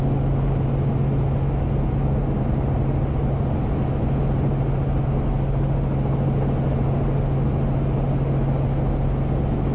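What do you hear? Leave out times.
Robinson R44 Raven II helicopter heard from inside the cabin while hovering: the six-cylinder piston engine, rotors and drivetrain making a steady drone with a strong low hum.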